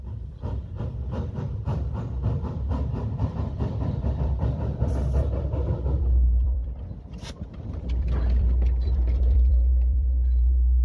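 Small narrow-gauge steam locomotive rolling slowly past close by. A quick run of regular knocks and chuffs sits over a heavy low rumble, with brief hisses of steam.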